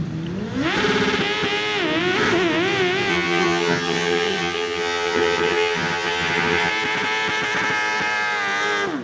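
Suzuki GSX-R 1000 inline-four motorcycle engine in a garden pulling tractor, blipped briefly and then opened up about half a second in to a high, steady scream as it tows the weighted pulling sledge. The revs waver a few times early in the pull, hold high and steady, then drop sharply near the end as the throttle comes off.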